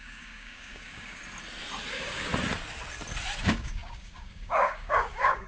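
Electric Traxxas X-Maxx RC monster truck driving in close with a rising motor and tyre hiss, then a sharp thump about three and a half seconds in. A dog follows with four quick barks.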